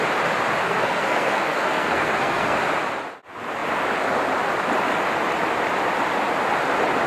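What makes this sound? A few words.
river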